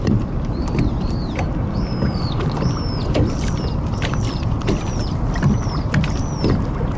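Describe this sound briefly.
Water lapping and knocking against the hull of a small boat moving slowly across a lake.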